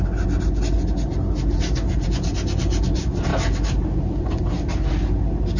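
Small paintbrush rubbing and scratching across a canvas of dried acrylic paint in many short, repeated strokes.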